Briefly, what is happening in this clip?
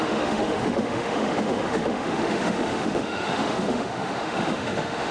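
JR East E233 series electric commuter train running past close by, its wheels clattering over the rail joints.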